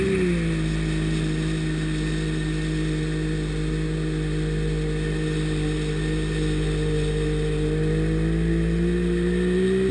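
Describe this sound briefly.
Sea Ray Sea Rayder jet boat's two-stroke engine running under way. Its pitch drops and climbs again several times as the throttle is eased off and opened back up.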